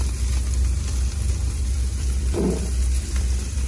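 Steady low hum with an even hiss of food sizzling on the grill, and a brief pitched sound about two and a half seconds in.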